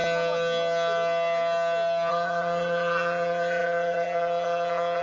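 Outdoor tornado warning siren sounding a steady tone of two pitches together, held without rising or falling.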